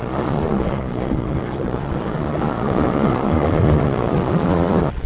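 Wind buffeting the microphone: a steady, rumbling rush that drops abruptly to a quieter level about four and a half seconds in.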